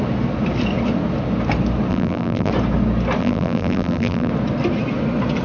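JCB 3DX backhoe loader's diesel engine running steadily under hydraulic load while the backhoe works soil, with scattered light knocks and clatters about once a second.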